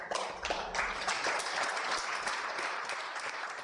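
Audience applauding: dense clapping from a crowd, full and steady, easing a little near the end.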